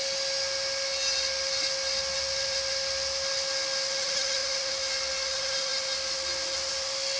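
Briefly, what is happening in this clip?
Dremel rotary tool running steadily through its flex-shaft handpiece, a high motor whine with the burr hissing as it grinds into the wood.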